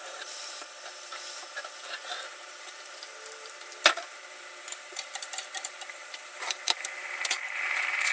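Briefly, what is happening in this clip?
Kitchen work sounds: scattered knocks and clatter of utensils and cookware over a steady hum.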